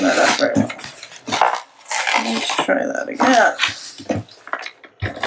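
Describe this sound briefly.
Cardstock and a hand-held plastic craft tool being handled on a tabletop.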